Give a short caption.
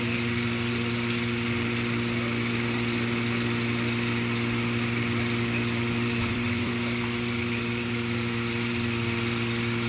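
A machine engine running steadily at a constant speed with an even, unchanging hum.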